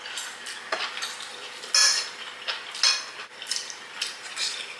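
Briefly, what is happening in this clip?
Metal fork and knife clinking and scraping against a ceramic bowl and plate while eating, in scattered light clicks.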